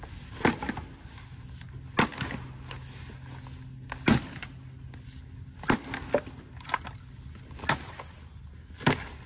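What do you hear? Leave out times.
Splitting axe striking and splitting firewood rounds on a chopping block.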